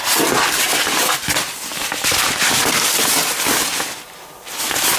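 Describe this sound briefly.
Plastic packaging crinkling and rustling as it is handled and unwrapped.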